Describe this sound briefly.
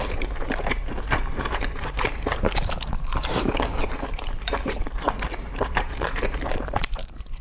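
Close-miked chewing of boiled dumplings: wet, smacking mouth sounds and soft bites, with chopsticks clicking now and then. A steady low hum runs underneath.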